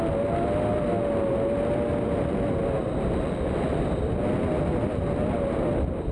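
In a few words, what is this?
wind noise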